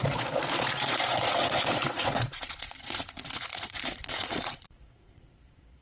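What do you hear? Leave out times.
Hands opening a small cardboard blind box and handling its plastic inner bag: crinkling and tearing in several bursts.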